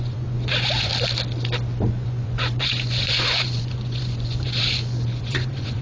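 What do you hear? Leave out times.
Kitten clawing and batting at hanging fabric: faint scratchy rustling in several short spurts.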